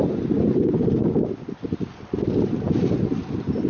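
Strong, gusty wind buffeting the microphone: a loud, low, fluttering noise that rises and falls, easing briefly about two seconds in.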